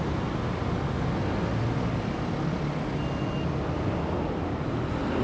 In the corner of the road, Traffic Sound
Zoom H2n MS+XY
Taichung City, Taiwan